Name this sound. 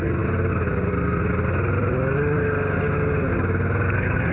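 jet ski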